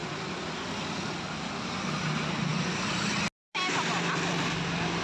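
Street traffic noise: passing motorbike and car engines with a steady hum that swells about one and a half to two and a half seconds in. After a short break there are a few light clicks.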